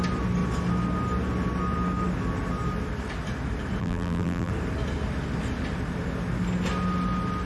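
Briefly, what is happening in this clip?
Construction site ambience: heavy truck engines running with a steady low rumble. A reversing alarm beeps in several runs of short repeated pulses, and a few sharp clanks come through.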